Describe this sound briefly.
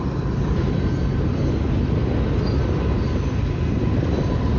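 Freight train cars rolling across a railway bridge: a continuous low rumble.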